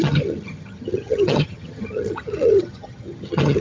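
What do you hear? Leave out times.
Soft, low cooing calls from a game bird.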